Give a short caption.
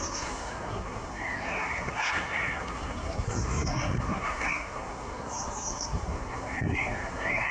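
Birds chirping and calling.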